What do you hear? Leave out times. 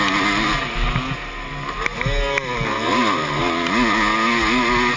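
Motocross dirt bike engine heard close up from a camera mounted on the bike, revving hard and dropping back again and again as the rider accelerates, shifts and rolls off through the turns and jumps of a race.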